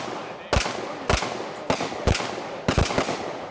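A string of about eight semi-automatic rifle shots from an AR-style rifle, fired at an uneven pace of roughly one to two a second, each crack trailing off in a short echo.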